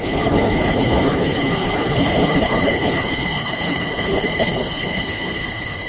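Kaohsiung MRT three-car electric metro trains running through the station, a rumble of wheels on rail with a steady high-pitched whine over it.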